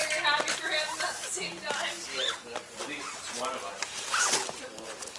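Voices of people talking, with a sharp click just before the end.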